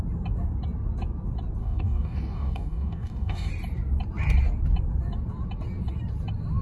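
Car's turn signal ticking steadily, about two to three clicks a second, over the low road and engine rumble inside the cabin, as the car signals a left turn. A brief louder noise comes a little past the middle.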